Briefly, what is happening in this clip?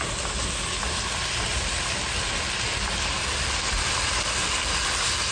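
Boneless tilapia frying in butter in a pan: a steady sizzle.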